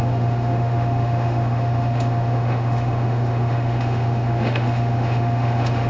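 Steady low mechanical hum with a faint higher steady tone over it, unchanging throughout. Over it, a few faint clicks of scissors snipping through denim.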